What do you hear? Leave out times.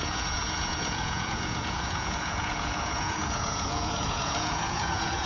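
The electric motor and geared drivetrain of a Vaterra Ascender Chevrolet K-5 Blazer RC crawler, whining steadily as it crawls over dirt.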